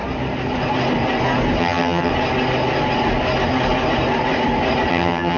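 Old electric railcar of the narrow-gauge Höllentalbahn running along the track, heard from inside the driver's cab: a steady hum with several held tones over the rumble of the wheels on the rails.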